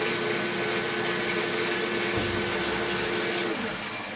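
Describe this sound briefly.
CNC milling machine roughing an aluminium block with a long end mill under flood coolant: a steady spindle hum under cutting noise and coolant spray.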